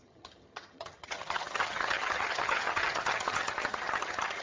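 Audience applauding: a few scattered claps at first, swelling about a second in to full, dense applause.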